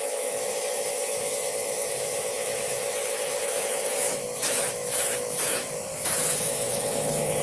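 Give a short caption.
Homemade pressure washer spraying water: the electric pump runs with a steady hum under the hiss of the jet from the spray gun.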